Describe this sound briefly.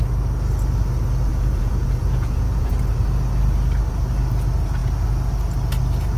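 Steady low rumble of a car's engine and tyres heard from inside the cabin while it drives.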